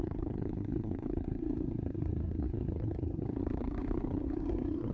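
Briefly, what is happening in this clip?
Yamaha Raptor 660 quad's single-cylinder four-stroke engine running hard on a dirt trail, its revs rising and falling as the throttle is worked, with knocks and rattles from the rough ground.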